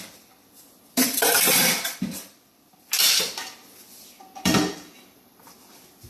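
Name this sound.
cooking pot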